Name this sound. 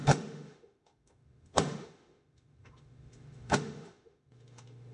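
rifle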